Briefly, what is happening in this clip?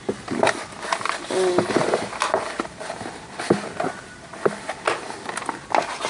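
Magazine paper rustling and crinkling as the poster pages are handled and moved, with scattered sharp crackles.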